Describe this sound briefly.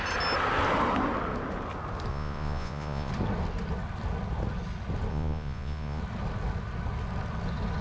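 Wind buffeting the handlebar-mounted camera's microphone, mixed with tyre noise from a road bike rolling on tarmac.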